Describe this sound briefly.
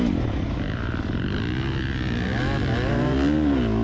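Dirt bike engine revving hard as the bike is ridden through deep sand, its pitch climbing and dropping again and again with throttle and gear changes.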